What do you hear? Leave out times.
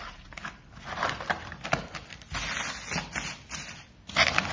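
Small cardboard boxes of firecrackers being slid across and set down on a wooden tabletop, with crinkling of plastic-wrapped packs, in short irregular scrapes and rustles.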